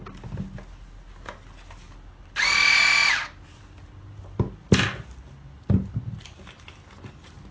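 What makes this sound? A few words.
electric motor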